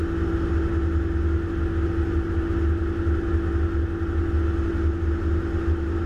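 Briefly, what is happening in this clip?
Gyroplane's engine and propeller droning steadily in flight, heard on board, over a heavy low buffeting rumble.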